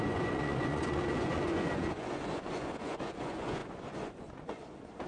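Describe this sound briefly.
Steam tram running along the track.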